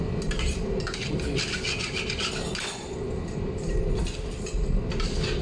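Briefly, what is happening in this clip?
Scraping and scrubbing strokes of a hand-held cleaning tool across a heated steel flat-top griddle coated with grease cutter, going irregularly back and forth. A steady hum runs underneath.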